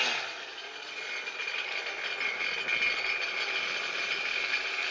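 Sea-Doo jet ski's Rotax engine idling at the dock with a steady high whine. A short throttle blip dies away in the first half second.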